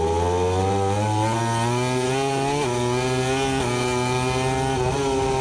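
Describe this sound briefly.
MotoGP racing motorcycle engine running at high revs around the track.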